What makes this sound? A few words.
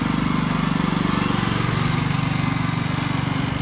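small engine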